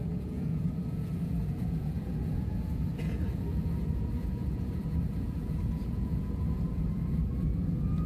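IAE V2500 turbofan spooling up for takeoff, heard from inside the cabin: a steady low rumble under a fan whine that rises slowly in pitch, then climbs faster near the end.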